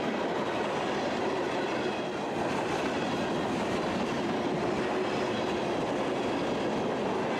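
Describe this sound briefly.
Locomotive horn on a Norfolk Southern local freight led by EMD yard switchers.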